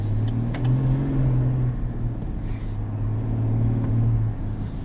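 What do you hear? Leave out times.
Cabin sound of a 2021 Chevrolet Silverado's 3.0 L Duramax inline-six turbo diesel pulling the truck at road speed.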